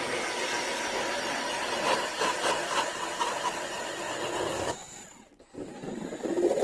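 StrikeMaster 40V battery-powered ice auger drilling a hole through lake ice: a steady electric-motor whine over the grinding of the blades in the ice, cutting off sharply about four and a half seconds in, followed by a brief louder noise near the end.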